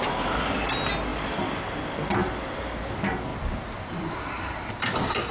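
Sharp metallic clicks and clinks of tools and small parts on a bicycle front wheel hub: a pair about half a second in, single ones later, and a quick cluster near the end that rings briefly.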